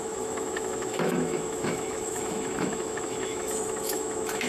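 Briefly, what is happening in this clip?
Hand-stripping copper winding wire from a small microwave-oven motor stator: scattered metallic clicks and knocks from the metal stator and pliers.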